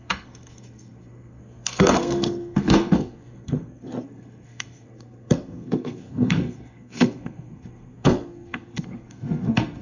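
Pistols being handled on a wooden tabletop and kitchen scale: irregular knocks and clicks of polymer and metal set down on wood, loudest about one and a half seconds in.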